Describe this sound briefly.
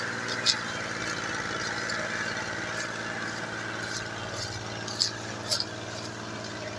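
Diesel tractor engine running steadily under load as it slowly pulls a trailer heavily loaded with sugarcane.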